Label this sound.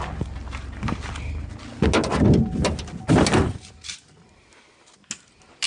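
handling noise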